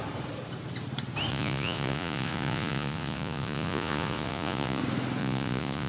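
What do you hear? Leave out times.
Outdoor background noise with a steady low hum.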